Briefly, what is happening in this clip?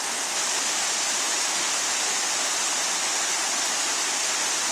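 Fast, muddy floodwater rushing and churning past brush and debris, a loud steady rush of water.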